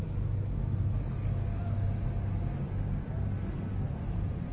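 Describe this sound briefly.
Steady low rumble of engines from road traffic and boats, with no distinct events standing out.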